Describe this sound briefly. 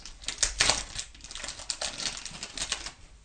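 Wax paper wrapper of a 1991 Topps baseball card pack being torn open and crinkled by hand.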